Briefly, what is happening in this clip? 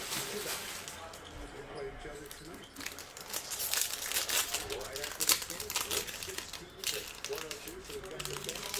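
Foil wrappers of baseball card packs crinkling and tearing as the packs are opened and the cards handled.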